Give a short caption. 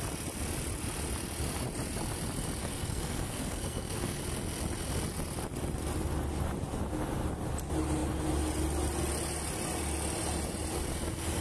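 Honda TMX 125 motorcycle's single-cylinder four-stroke engine running under load while riding, mixed with wind buffeting the microphone and road noise.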